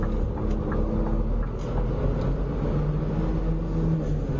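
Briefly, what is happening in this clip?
Car engine running with a steady low rumble of road noise as the car is driven slowly along, its engine note rising and falling.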